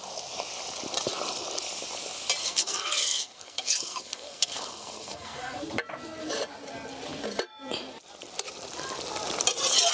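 Thick spinach-and-potato gravy bubbling and sizzling in an iron kadhai, with a steel spatula scraping and clicking against the pan as it is stirred. A short gap breaks the sound about three quarters of the way through.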